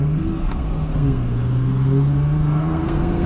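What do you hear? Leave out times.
Infiniti G35's V6 engine, heard from inside the cabin, revving up and falling back again and again as the car drifts, with tires squealing.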